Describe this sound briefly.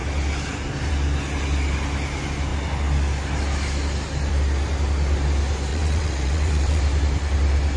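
Pressure washer spraying water onto a truck: a steady hiss of spray over a low, steady machine drone.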